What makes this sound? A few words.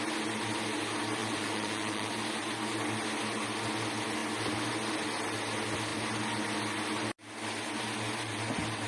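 textile machinery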